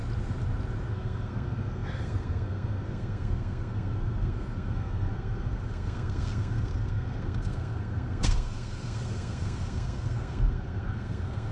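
A car rolling slowly, heard from inside the cabin: a steady low rumble of engine and tyres. A sharp click comes about eight seconds in and a short thump near the end.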